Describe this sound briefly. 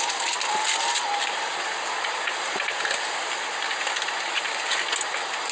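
Bubble wrap and packaging crinkling and rustling as it is handled and pulled off a windshield panel.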